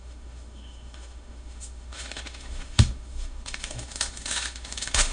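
Foil wrapper of a trading card pack crinkling as it is handled and opened by hand, in scattered crackles that grow denser in the second half, with a sharp crack about two and a half seconds in.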